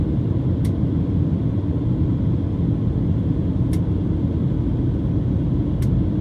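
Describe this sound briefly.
Steady cabin noise of a Boeing 737-800 in flight, heard from a seat over the wing: the engines and the airflow past the fuselage make an even, low rush.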